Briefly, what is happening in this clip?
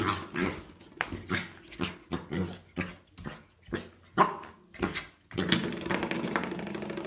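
Welsh corgi puppy growling and giving many short yaps.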